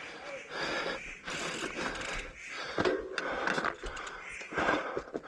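A mountain biker breathing hard close to the camera's microphone while standing over the bike, with a few sharp clicks from the bike about two and a half to three and a half seconds in.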